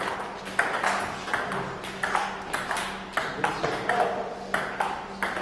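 Table tennis rallies: celluloid balls clicking off paddles and the table in quick, uneven succession, from more than one table at once. A faint steady low hum runs underneath.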